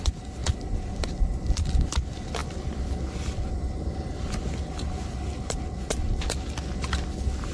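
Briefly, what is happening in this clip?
Batoning firewood: a wooden baton knocking on the back of a blade driven into a log, sharp knocks in irregular runs.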